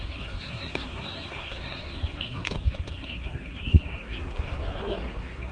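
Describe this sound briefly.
Birds chirping continually, a busy run of short high calls over a low rumble.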